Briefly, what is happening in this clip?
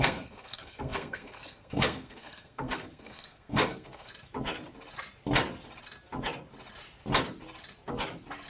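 Rider-Ericsson hot air pumping engine running and pumping water into a bucket.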